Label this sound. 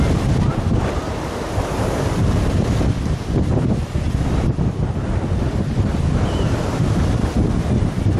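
wind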